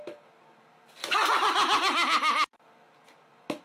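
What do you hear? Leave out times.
A man's loud, warbling laugh in three short bursts that start and cut off abruptly, with a light tap sounding between bursts.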